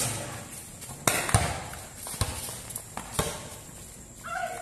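Basketball bouncing on a concrete court, about five sharp, irregular thuds with the loudest about one and a half seconds in, mixed with players' footsteps. A short shout from a player near the end.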